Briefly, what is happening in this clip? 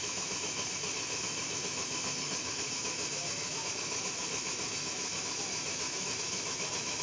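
Stand-mounted diamond core drill running steadily under load, its core bit grinding through a 22.5 cm thick precast concrete wall in a continuous hissing drone.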